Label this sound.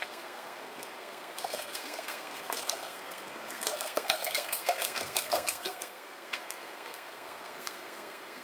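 pouring water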